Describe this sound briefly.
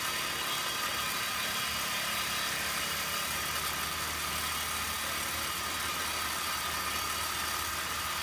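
Cordless reciprocating saw cutting through a steel tube bike rail: a steady high whine and rasp of the blade sawing metal without pause.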